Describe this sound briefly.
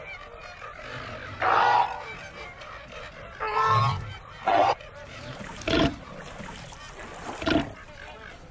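Flamingos honking.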